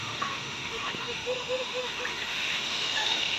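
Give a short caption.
A truck engine idling, under a steady high hiss, with a few short clicks and people talking in the background.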